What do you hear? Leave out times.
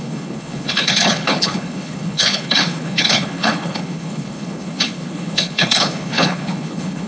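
3/4-inch ratchet wrench clicking in short bursts as the clamp bolt holding a highway peg to the motorcycle's crash bar is tightened, with light metal clinks of the wrench against the clamp.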